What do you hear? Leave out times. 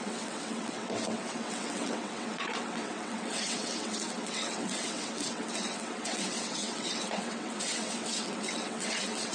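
Metal utensils and pots clinking and clattering on a kitchen counter.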